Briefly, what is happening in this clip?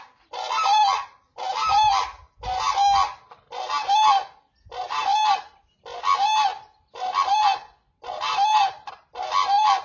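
Cranes calling with loud, honking trumpet-like calls.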